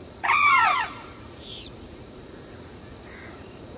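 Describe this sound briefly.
Sarus cranes trumpeting.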